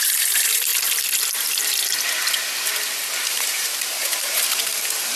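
Water trickling and dripping in a small garden pond, a steady hiss with many small ticks, easing off slightly.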